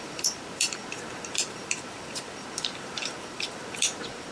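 Hand pin vise drilling into a plastic model aircraft fuselage: small sharp irregular clicks and ticks, roughly two a second, as the bit is twisted into the plastic, the loudest a little past the middle.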